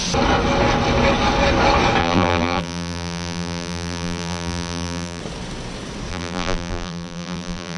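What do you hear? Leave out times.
Food sizzling on a flat-top griddle and an egg frying in a pan over a gas burner, the sizzle swelling louder in several stretches. A steady low hum runs underneath, with scattered clicks of metal utensils.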